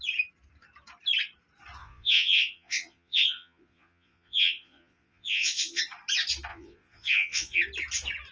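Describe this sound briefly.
Pet budgerigars chirping and chattering throughout in quick, short high calls.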